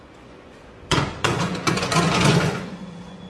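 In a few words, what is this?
baking tray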